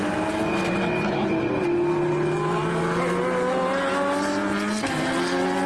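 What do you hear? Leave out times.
Race car engine driven hard around a circuit, its pitch climbing through each gear and dropping at the shifts, several times over.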